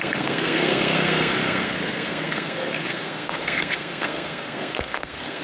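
A motor vehicle's engine noise swells and fades over the first two seconds, then come a few scattered clicks and two sharp knocks close together about five seconds in.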